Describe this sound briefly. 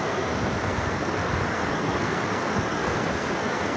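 Steady rush of running water at a water-slide pool, even and unbroken.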